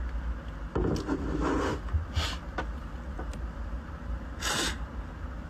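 Low room hum close to a phone's microphone, with a click about half a second in and one loud, short breathy burst about four and a half seconds in, like a breath or sniff right at the microphone.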